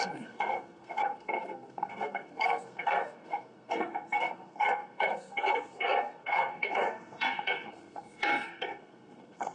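A hand wrench working a steel nut on a bolt, giving repeated metallic clinks about twice a second as the jam nut is run down against the plate, growing fewer and quieter near the end.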